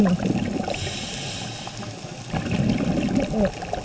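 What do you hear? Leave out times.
Underwater sound of a scuba diver's regulator.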